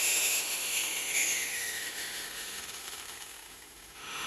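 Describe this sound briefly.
Angle grinder with a polishing pad running at high speed.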